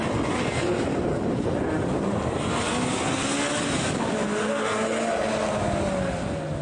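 Honda Integra DC2's four-cylinder engine revving up and down as the car is driven hard through a gymkhana cone course, its pitch rising and falling between turns. The sound cuts off suddenly near the end.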